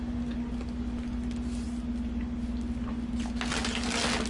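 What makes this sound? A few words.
paper wrapper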